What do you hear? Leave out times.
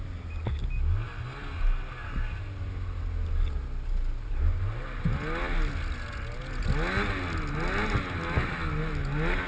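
Snowmobile engine running under varying throttle, its pitch rising and falling again and again as it revs up and eases off.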